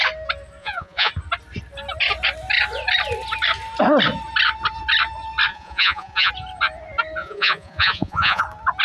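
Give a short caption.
Birds calling and chattering: several loud, dense bursts of high-pitched calls with rows of quick, sharp chirps in between.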